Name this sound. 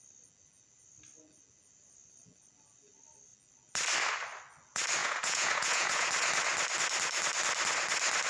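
gun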